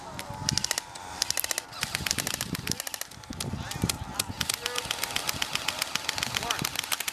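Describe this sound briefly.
Airsoft guns firing in rapid full-auto bursts, several at once, in nearly continuous rattling volleys.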